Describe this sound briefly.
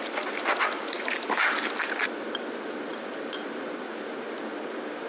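Half a lemon pressed and twisted on a ceramic reamer juicer.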